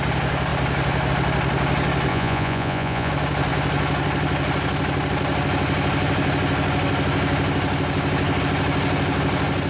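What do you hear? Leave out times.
Large log band-saw mill running steadily while its blade rips lengthwise through a giant teak log: a constant machine hum under the dense, even rasp of the blade in the wood.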